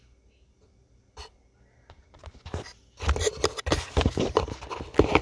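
Handling noise of a phone: a few faint taps, then from about three seconds in, loud rapid rubbing and scraping of fingers over the phone's microphone as it is picked up.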